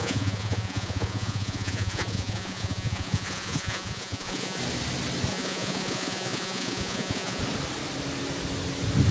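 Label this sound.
outdoor ambience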